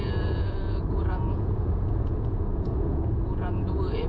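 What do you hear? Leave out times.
Loud, steady road and engine rumble inside a moving Proton X50's cabin, with a man's voice talking on and off over it.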